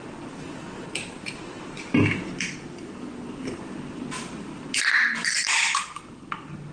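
A beer can and tableware handled on a table. A few light clicks, then a solid knock about two seconds in, then a loud cluster of sharp clicks and hissy noise from about five to six seconds in.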